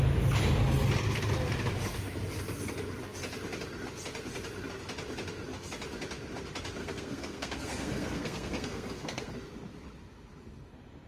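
Passenger express running through a station at speed behind a GE U20 diesel-electric locomotive. A heavy low rumble lasts the first couple of seconds, then the coach wheels clack rapidly over the rail joints. The sound fades away after about ten seconds.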